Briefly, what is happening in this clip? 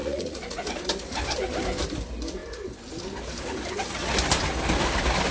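Homing pigeons cooing in their loft, many overlapping rolling coos going on continuously: the courtship and nesting calls of newly paired birds.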